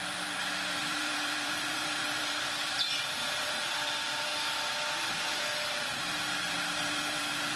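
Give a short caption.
Faisal Engineering FE066P CNC router running steadily, its spindle and bit cutting a lattice pattern into a sheet. A low hum comes and goes, and there are four brief sharp ticks.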